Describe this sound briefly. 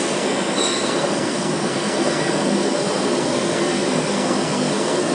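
Altendorf F5 edge banding machine running, a loud, steady mechanical drone that holds an even level throughout.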